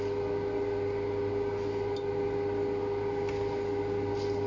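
Steady machine hum with several constant tones, with a few faint scrapes of a spatula folding melted butter into batter in a stainless steel bowl.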